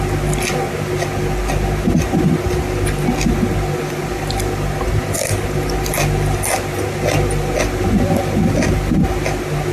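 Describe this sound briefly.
Close-up chewing of crisp peeled cucumber: irregular wet mouth clicks and short crunches, over a steady low hum.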